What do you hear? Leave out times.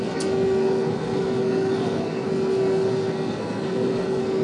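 Cabin noise of an Airbus A320-family airliner taxiing.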